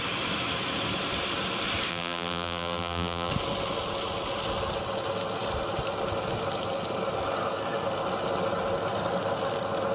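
Small electric water pump of a remote-control model fire truck running steadily while water jets from its monitor nozzle: an even whirring hiss with a faint hum and scattered light ticks.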